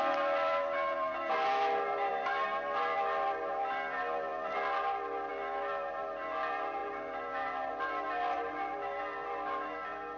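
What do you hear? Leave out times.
Church bells ringing, several bells struck one after another with their tones ringing on and overlapping.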